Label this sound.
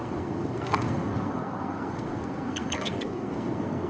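monkey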